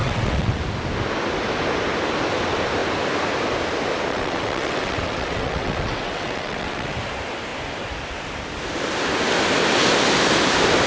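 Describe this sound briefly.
Sea surf breaking on the rocks below the cliffs.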